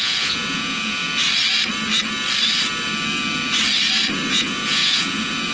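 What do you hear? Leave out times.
Drive mechanism of a carved wooden rope-skipping automaton running: a small motor and gears whirring with a high whine, pulsing in a regular rhythm as the rope turns.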